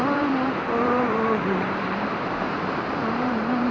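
River rapids rushing steadily over rocks, with a man humming a tune over the water, held notes stepping up and down.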